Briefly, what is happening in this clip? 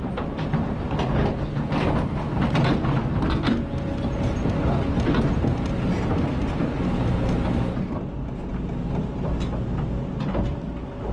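Kobelco excavator's diesel engine running under load while the bucket digs into rocky sand.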